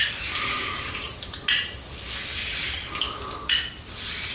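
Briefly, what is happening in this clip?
HeadBlade S4 Moto manual razor scraping stubble through shaving cream on the scalp.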